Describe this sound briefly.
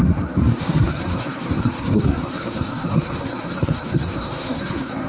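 Coloured pencil scratching back and forth on paper as a small patch is shaded in.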